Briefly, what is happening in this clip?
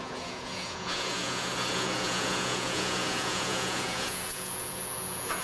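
CNC lathe machining brass parts: a steady machine whine with a high cutting hiss, the sound shifting abruptly several times as the operation changes.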